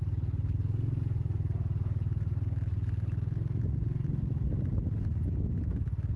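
Motorcycle engine running steadily at low speed while riding a rough dirt path, with some crackle and scrape from the tyres on the track.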